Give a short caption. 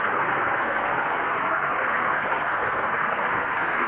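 Steady, even hiss of background noise from the lecture recording, with no speech, and a few faint low knocks.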